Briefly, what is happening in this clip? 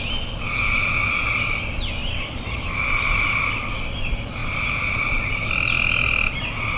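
Tree frogs calling in a chorus.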